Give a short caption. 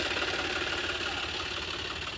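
Tractor diesel engines running steadily as the tractors roll along.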